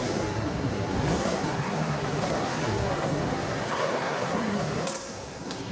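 Skateboard wheels rolling with a steady rumble, with a sharp clack about three and a half seconds in. A second clack of the tail popping comes about five seconds in, and then the rumble stops while the board is in the air.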